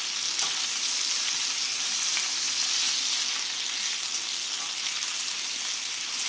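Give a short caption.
Strips of chicken breast frying in hot oil in a stainless steel skillet, a steady sizzle, while a wooden spatula stirs and turns them.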